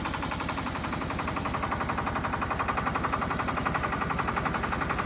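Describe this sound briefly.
Shifeng mini-tractor's diesel engine running while the tractor drives along, a fast, even clatter of firing strokes that grows somewhat louder as it picks up speed.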